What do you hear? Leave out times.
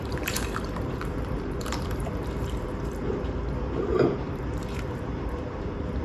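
Kimchi stew with tofu and enoki poured from a saucepan into a ceramic bowl, the liquid splashing softly.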